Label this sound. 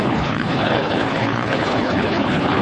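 dirt bike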